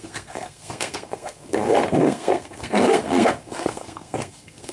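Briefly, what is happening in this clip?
Makeup being packed away: small clicks and rustles of compacts, brushes and cases being handled, with a zip being pulled in short strokes.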